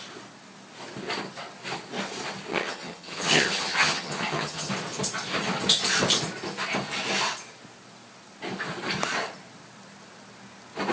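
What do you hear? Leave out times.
Dogs play-fighting, the big dog mouthing the small dog's head without biting: irregular bursts of dog sounds and scuffling in clusters, with short lulls between them.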